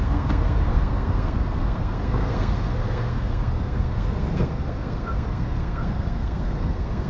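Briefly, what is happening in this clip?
City road traffic heard from a moving bicycle: a steady low rumble of motor vehicles.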